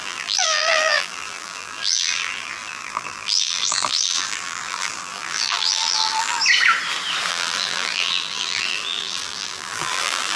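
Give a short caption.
Brown-tabby-and-white cat meowing.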